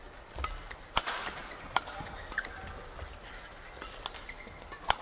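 Badminton rackets striking the shuttlecock in a rally: a few sharp cracks, the loudest about half a second in and near the end, with short squeaks of shoes on the court floor.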